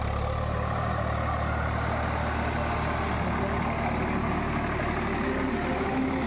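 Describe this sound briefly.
Swaraj tractor's diesel engine running steadily under load while it drives a rotavator through a flooded, muddy field.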